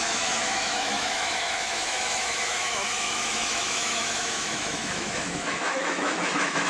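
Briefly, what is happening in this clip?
Steam locomotive (LNER A4 No. 60007) heard close up with a steady hiss of steam.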